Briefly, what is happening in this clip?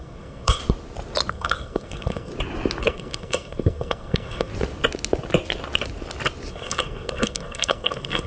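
Chocolate being chewed close to a sensitive microphone: irregular crisp crunches and small clicks of the mouth.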